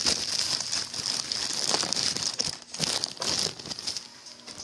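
Thin black plastic bag crinkling and rustling as hands rummage inside it. It dies down after about four seconds.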